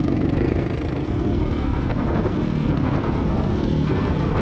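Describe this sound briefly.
Dirt bike engine running at low, changing revs while climbing over rough rock, heard close up from the bike itself, with scattered knocks and rattles.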